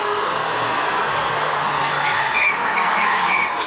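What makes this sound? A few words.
robin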